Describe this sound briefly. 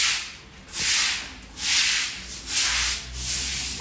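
Water from a garden hose running steadily onto a wet tiled floor.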